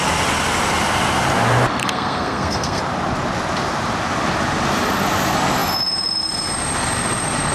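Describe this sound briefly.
City transit buses and road traffic passing close by: diesel bus engines running with tyre and road noise.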